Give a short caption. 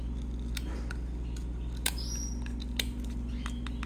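Baby birds giving many short, high chirps, scattered through, over a steady low hum. Sharp clicks of a plastic feeding syringe and cup being handled come in between.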